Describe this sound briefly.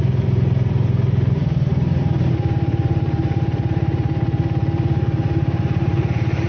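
Auto-rickshaw engine running steadily as the vehicle drives along the road.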